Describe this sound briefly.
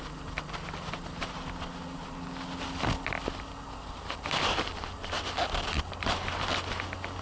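Footsteps and scattered short knocks over a steady low hum.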